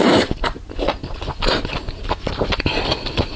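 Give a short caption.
Close-miked eating: wet chewing and mouth sounds of noodles and seafood from a spicy soup, with frequent small clicks and several louder slurps or bites.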